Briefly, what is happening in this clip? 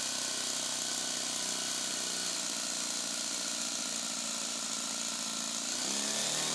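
Saito 200 twin-cylinder four-stroke model aircraft engine on its first run.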